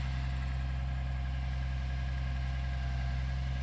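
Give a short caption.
Flatbed delivery truck's diesel engine running steadily while it powers the truck-mounted knuckle-boom crane lifting a pallet of pavers off the bed. A steady low hum with a faint steady whine above it.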